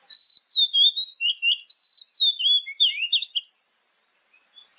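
Oriental magpie-robin singing: a loud, rapid run of varied whistled notes sliding up and down, breaking off abruptly about three and a half seconds in, then a few faint notes near the end.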